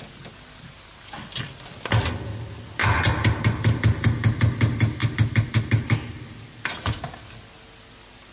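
A single loud knock, then a fast run of about twenty heavy knocks, about six a second for some three seconds, and one last knock near the end.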